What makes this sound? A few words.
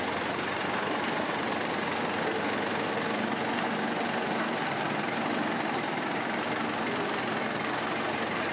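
tractor engine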